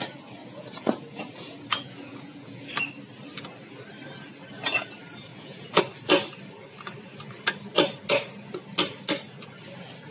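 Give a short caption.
Irregular sharp metallic clicks and clinks of a screwdriver and pliers against the steel gears and shafts of a stripped-down Yamaha Vega ZR engine crankcase.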